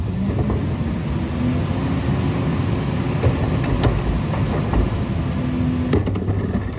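Western Star garbage truck's diesel engine revved up to drive the Pak Mor rear loader's hydraulic packer as the packing blade sweeps through the hopper and compacts the load. A few sharp knocks from trash and carts are heard over it.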